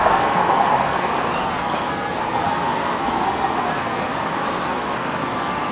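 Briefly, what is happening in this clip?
Waterfall rushing steadily over rock.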